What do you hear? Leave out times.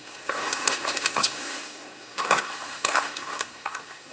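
Sharp plastic clicks, creaks and scrapes from a fuel pump module's electrical connector and its black locking clip, worked by gloved hands to free the connector.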